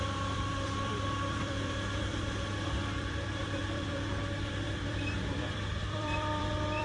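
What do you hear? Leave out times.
Interior of a British Rail Class 317 electric multiple unit running at speed: a steady rumble of wheels on track under a constant low hum, with a whine of several tones that slowly rise in pitch.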